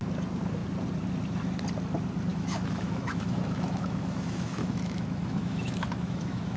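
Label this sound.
boat engine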